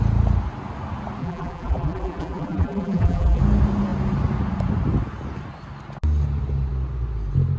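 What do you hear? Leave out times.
BMW F21 118i's 1.5-litre three-cylinder turbo engine heard through an exhaust with the rear silencer (backbox) deleted. It revs up and down several times.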